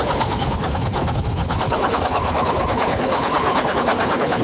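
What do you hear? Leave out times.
Narrow-gauge steam train heard from an open carriage window while running: a loud, continuous, rapid clatter of the locomotive and carriages on the track.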